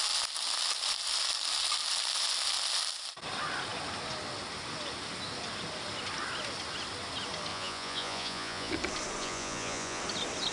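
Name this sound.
frying pan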